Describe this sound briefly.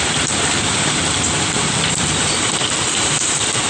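Bonda batter balls deep-frying in hot oil: a steady sizzle with frequent sharp crackles and pops.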